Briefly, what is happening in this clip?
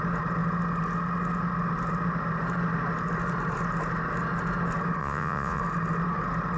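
Car engine running at a low, steady speed, heard from inside the cabin, with fine crackling of gravel under the tyres.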